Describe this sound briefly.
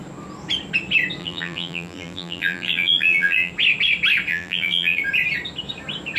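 Red-whiskered bulbul in a cage singing.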